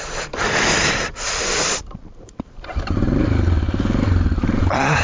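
Wind gusting on the microphone, then about three seconds in an engine starts and settles into a steady low idle.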